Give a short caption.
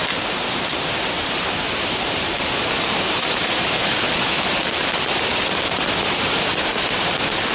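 Dry wooden sticks being laid down and set crosswise by hand, giving scattered sharp clicks and knocks of wood on wood.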